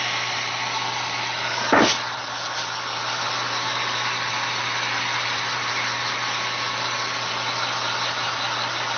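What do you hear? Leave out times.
Handheld electric heat gun running steadily.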